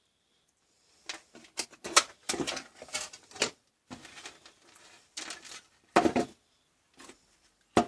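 Handling noise on a workbench: an irregular run of clicks, taps and rustles as test leads and a cable are moved and a plastic plug-in charger is picked up. The sharpest knocks come a little after a third of the way in and near the end.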